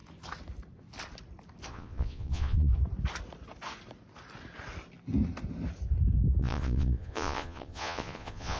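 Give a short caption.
Footsteps in wet, thawing snow and slush over matted grass.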